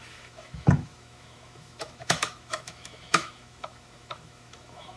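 Handling noise from a portable bandsaw as its blade is fitted: a couple of thumps in the first second as the saw is turned over on the bench, then a run of sharp clicks and ticks as the blade band is worked in between the guide rollers, fading to a few faint ticks.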